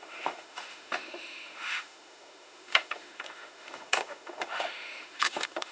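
Rustling and scattered sharp clicks and knocks of a person moving about and handling things in a small room. The loudest click comes about halfway through, and a quick cluster of them comes near the end.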